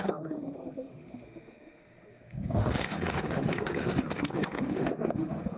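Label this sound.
scuba bubbles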